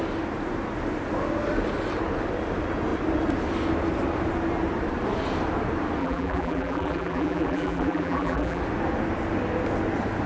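Steady machinery hum with a constant mid-pitched drone over a low rumble, growing a little louder toward the end.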